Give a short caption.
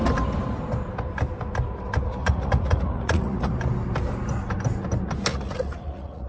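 Irregular sharp clicks and snaps of plastic and metal as a Toyota steering wheel's airbag module is worked loose from its clips, over a low rumble.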